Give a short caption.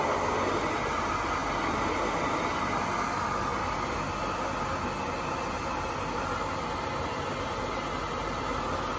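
Handheld hair dryer running steadily, blowing hot air onto the ice-covered evaporator coil of a split-type air conditioner to melt the ice.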